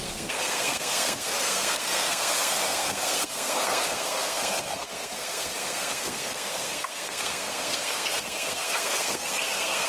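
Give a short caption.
Hurricane wind blowing hard in gusts, a dense rushing hiss that swells and eases.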